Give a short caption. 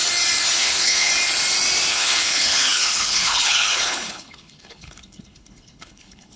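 Electric rotary polisher wet-sanding scratched car glass with a sandpaper disc: a steady whine with rubbing.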